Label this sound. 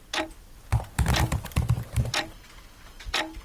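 clock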